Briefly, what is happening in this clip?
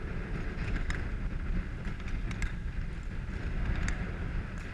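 Wind rumble on the microphone of a camera moving at skating speed, with short scattered scraping clicks from speed skates on the ice.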